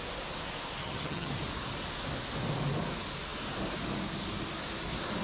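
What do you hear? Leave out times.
High-pressure washer wand spraying water onto a truck: a loud, steady hiss with heavier splashing swells now and then as the spray strikes different surfaces.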